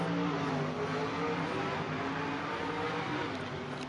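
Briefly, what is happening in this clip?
Car engine running with a low, slightly wavering pitch.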